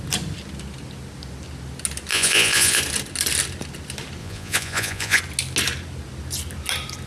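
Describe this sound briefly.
Slime being stretched, squished and poked by hand in a glass dish, giving sticky clicks and pops.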